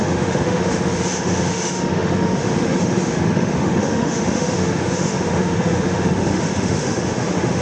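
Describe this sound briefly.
Motorboat engine running at a steady speed, a constant drone with the hiss of wind and water behind it.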